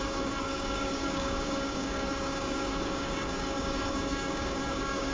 Březno, Czech Republic - Nástup mine - Hum of a shut down excavator
Although this excavator was not operating it still hums in readiness. when working this machine is removing the top soil to expose the coal seam many meters below the surface.
23 August 2012, 11:08